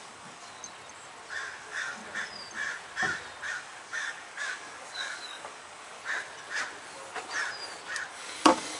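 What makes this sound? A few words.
crow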